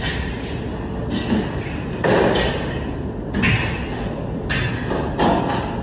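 Three knocks and thuds from ceiling plastering work on a rolling scaffold, the loudest about one and a half seconds in, each echoing briefly in a large hard-walled hall over a steady background hiss.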